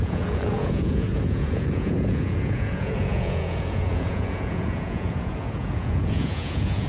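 City street noise: a loud, uneven low rumble of traffic, with wind buffeting the microphone, and a brief hiss about six seconds in.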